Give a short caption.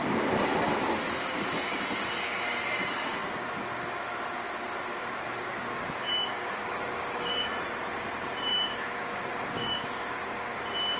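Northern Ireland Railways Class 3000 diesel multiple unit pulling in and braking.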